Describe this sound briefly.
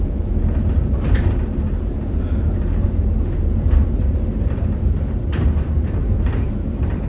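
Steady low engine and road rumble heard inside the lower deck of an Alexander Dennis Enviro 400 double-decker bus on the move.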